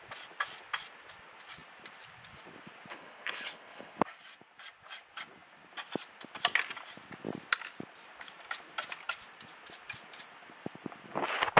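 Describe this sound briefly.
Small handheld brush with 3D-printed ABS plastic bristles swept in quick, irregular short strokes over hard surfaces.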